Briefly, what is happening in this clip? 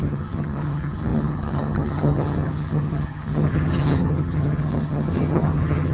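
Wind buffeting an action camera's microphone, with tyre and road noise from a mountain bike being ridden, growing steadily louder as the ride goes on.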